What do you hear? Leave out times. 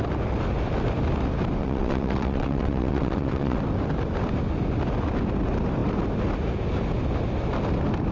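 Freefall wind rushing over a helmet-mounted camera's microphone during a skydive: a loud, steady rush of wind noise throughout.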